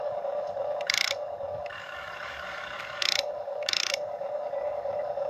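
Huina remote-control toy excavator's electric motors and plastic gearing: a steady hum, broken by three short, loud bursts of gear whirring as the bucket moves, the first about half a second in and two more close together around three to three and a half seconds in.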